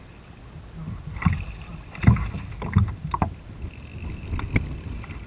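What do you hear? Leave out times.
Knocks and thumps on the deck and hull of a small fishing skiff as the angler shifts his footing while playing a fish on a bent fly rod.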